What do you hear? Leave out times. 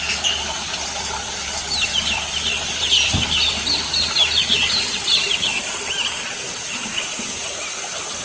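Flowing water running steadily.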